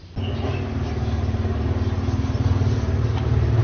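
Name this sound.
engine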